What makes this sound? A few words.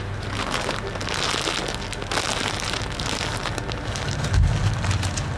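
plastic bag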